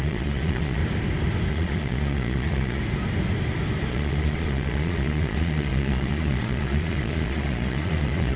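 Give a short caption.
Steady cabin roar inside a Boeing 787-8 in its climb after takeoff: engine noise from its Rolls-Royce Trent 1000 turbofans and rushing air, deep and even, with a faint steady whine above it.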